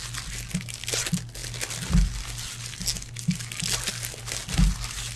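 Hands handling trading cards and foil card-pack wrappers: crinkling and rustling with scattered clicks, and two dull thumps about two and four and a half seconds in. A low steady hum runs underneath.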